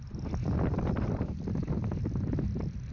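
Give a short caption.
Strong wind buffeting the camera's microphone, a loud low rumble that surges in gusts over choppy water.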